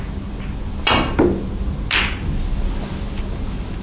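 A snooker cue tip striking the cue ball with a sharp click about a second in, then about a second later the click of the cue ball hitting another ball, with a short ring.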